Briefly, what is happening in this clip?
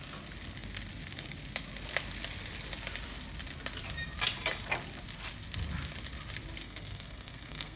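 Plastic bag crinkling in hand.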